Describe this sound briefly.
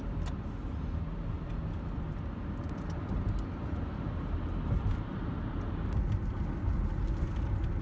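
Steady low rumble of tyre and engine noise inside a car's cabin at expressway speed.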